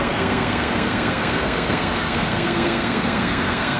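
A freight train's wagons rolling past at steady speed, a continuous even rumble of wheels on rail.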